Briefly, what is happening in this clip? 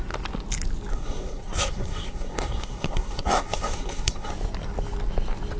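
Close-miked chewing and mouth sounds of a person eating layered chocolate crepe cake, with many scattered sharp clicks and smacks.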